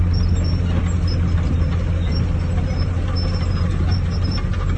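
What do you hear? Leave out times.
Heavy diesel engine of earthmoving machinery running steadily under work, a deep constant hum with mechanical clatter over it.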